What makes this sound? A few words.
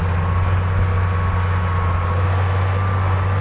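tractor engine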